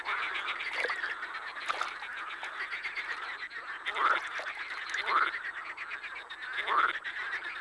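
Chorus of many male marsh frogs croaking at once in a dense, rattling din, the males calling to attract mates in the spring breeding chorus. Louder single calls that rise in pitch stand out above the chorus about once a second, most clearly in the second half.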